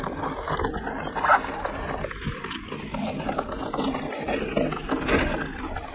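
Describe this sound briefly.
Mountain bike being ridden along a dirt trail: a steady rush of riding noise with many small rattles and clicks.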